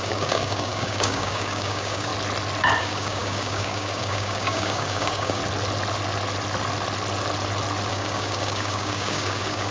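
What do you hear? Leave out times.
Chicken adobo in coconut milk simmering in a pot, with a steady sizzling hiss.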